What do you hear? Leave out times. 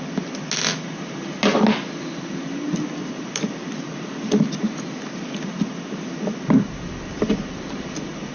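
Quick clatter of small plastic clicks and rattles as the radio transmitter's stick gimbal is handled and fitted back into its case.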